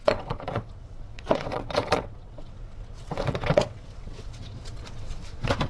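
Socket ratchet wrench clicking in four short bursts, about one every second and a half, as it tightens the nut on a toilet's floor bolt.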